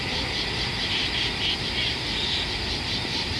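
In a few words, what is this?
insects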